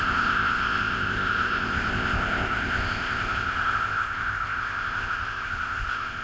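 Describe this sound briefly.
Honda CB1000R's inline-four engine running on the road.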